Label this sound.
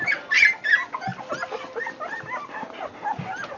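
puppy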